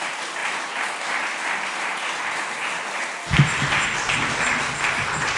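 Audience applauding steadily in a hall. About three and a half seconds in, a thump and then a low rumble join in beneath the clapping.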